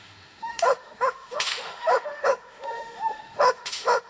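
German Shepherd barking hard and repeatedly, about eight barks at roughly two a second, during bite-work training. Two sharp cracks from the helper's stick come about half a second in and again near the end.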